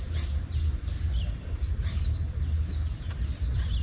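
Waterside birdsong: short, falling chirps repeating about every half second over a steady high-pitched insect drone, with a low rumble underneath.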